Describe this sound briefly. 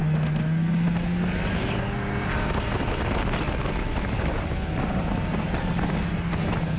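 Snowmobile engine running steadily under way, with wind rushing over the microphone.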